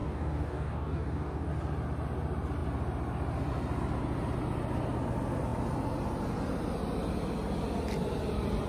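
Large diesel engine running steadily beside the train: an even, loud low drone with a steady pitch.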